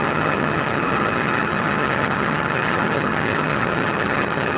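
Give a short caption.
The large circular diamond blade of a Maqpi V-1500-II semi-automatic stone-slabbing saw cutting through a block of cantera stone under a stream of cooling water. It makes a steady grinding hiss with a high whine held through it.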